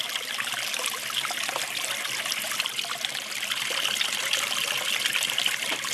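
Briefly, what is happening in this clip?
Water running from an outdoor tap and splashing into a metal basin while vegetables are rinsed by hand.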